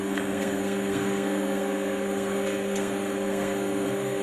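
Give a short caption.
Extrusion blow molding machine for HDPE bottles running: a steady mechanical hum with several steady tones under an even noise, and a few faint clicks.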